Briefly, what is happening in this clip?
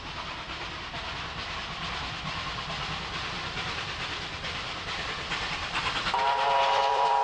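NSW C38-class steam locomotive 3830 working hard with a heavy train.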